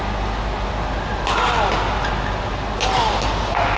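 Badminton rally: two sharp racket strikes on the shuttlecock about a second and a half apart, each followed by short squeaks of shoes on the court mat, over a steady arena hum. A lighter tap comes shortly before the end.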